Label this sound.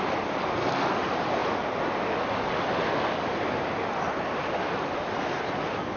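sea waves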